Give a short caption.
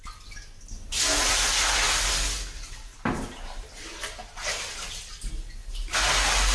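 Jugfuls of macerated black gin, liquid with its botanicals, scooped from a plastic drum and poured into the open pot of a stainless steel still.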